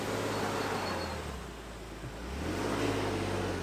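Toyota Tundra's 3.5-litre twin-turbo V6 working the truck over a small off-road obstacle at low speed. The engine note rises twice under throttle, eases in between, and settles again near the end.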